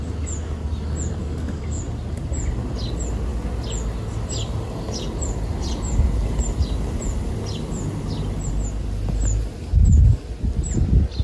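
Birds calling: a short high chirp repeated about twice a second, with a few falling notes in the middle, over a steady low hum. A few loud low rumbles break in near the end.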